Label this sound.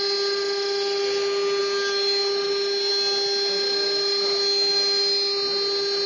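CNC router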